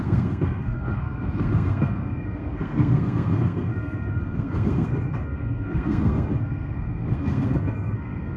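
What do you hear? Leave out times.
Freight train of double-stack container well cars rolling past at speed.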